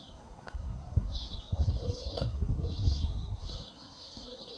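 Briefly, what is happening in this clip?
Birds chirping steadily.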